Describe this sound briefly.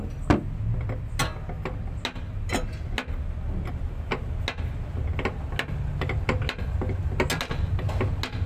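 A steel open-end wrench clicking and clinking on a bolt as it is turned and repositioned in short strokes, making a string of irregular sharp metallic clicks. A low steady rumble runs underneath.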